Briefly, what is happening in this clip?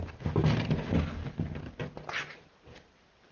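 A spiral-bound sketchbook handled on a table: irregular low knocks and thumps.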